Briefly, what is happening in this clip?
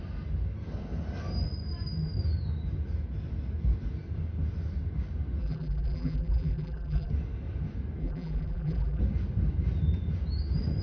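Passenger train running on rails, heard from inside the coach as it gathers speed: a steady low rumble of wheels and running gear.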